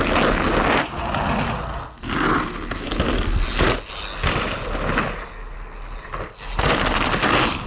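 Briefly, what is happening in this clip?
Mountain bike tyres rolling and skidding over loose dry dirt, loudest in swells each time the rider passes close by.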